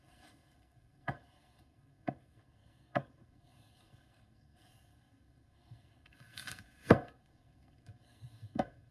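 A 300 mm SK-steel gyuto chef's knife cutting down through a whole apple with a short crisp crunch that ends in a sharp knock of the blade on the wooden cutting board, the loudest sound, about six and a half seconds in. Three sharp knocks on the board come earlier, and lighter knocks and clicks follow as the apple halves are handled.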